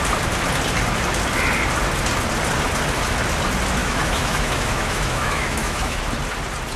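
Steady rain falling, an even patter that eases slightly near the end.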